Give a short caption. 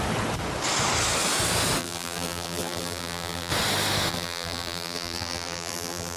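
Loud rushing, churning water.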